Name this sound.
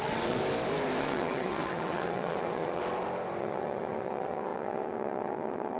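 drag car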